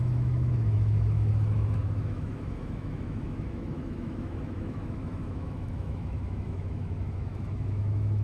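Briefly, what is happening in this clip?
Vehicle engine and road noise heard from inside the cabin while driving: a low, steady drone that steps in pitch and loudness a few times as the speed changes.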